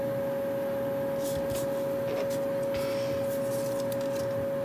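A steady background hum with a constant mid-pitched whine, with a few faint rustles of cardstock pieces being handled.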